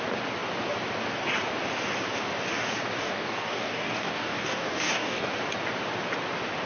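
Steady rush of running water from a nearby stream, with brief rustles of a nylon tent stuff sack being handled; the sharpest rustle comes about four and a half seconds in.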